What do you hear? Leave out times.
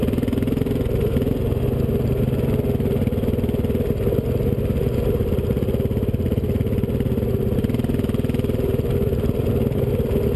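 Dirt bike engine running steadily while being ridden along a trail, picked up close by from the rider's helmet.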